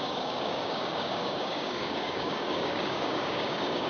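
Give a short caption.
International 990 haybine mowing hay behind a John Deere 70 two-cylinder tractor: a steady, noisy mechanical clatter of the sickle bar, reel and conditioning rolls over the tractor's engine working under load, heard from the operator's seat.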